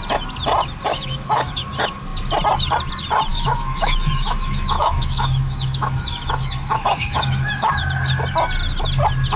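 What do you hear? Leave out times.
Domestic chicks peeping nonstop in quick, high, falling cheeps while they peck at rice grains, with a hen's clucking underneath.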